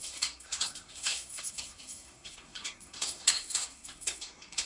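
Irregular metallic clicks and rattles of keys and the lock on a wrought-iron grille gate being worked by hand.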